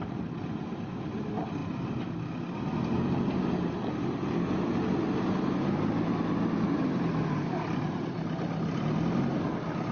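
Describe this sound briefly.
JCB backhoe loader's diesel engine running under load while the front loader works, its pitch and loudness rising and falling as the operator revs it for the digging and lifting.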